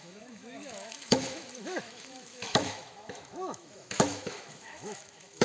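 An axe chopping into a felled log with two-handed overhead swings: four sharp strikes, about one every second and a half. Faint rising-and-falling calls are heard between the strokes.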